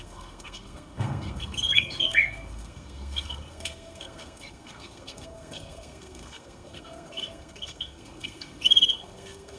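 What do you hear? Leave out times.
Small aviary finches chirping.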